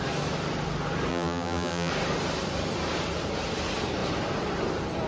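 A machine running steadily, a loud even rush of noise over a low motor hum, which started suddenly just before.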